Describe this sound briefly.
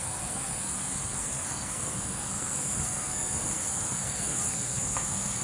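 A dense chorus of insects shrilling steadily at a high pitch, over a low steady rumble.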